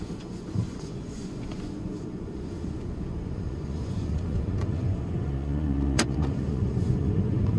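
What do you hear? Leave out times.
Car driving off, heard from inside the cabin.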